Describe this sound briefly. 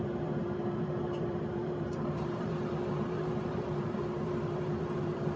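Wood lathe running with a steady motor hum.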